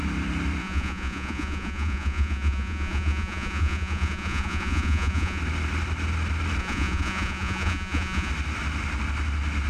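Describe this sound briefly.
Race car's engine running hard at speed on track, its pitch shifting as the car goes through the corners, over a heavy, steady low rumble of wind and road noise.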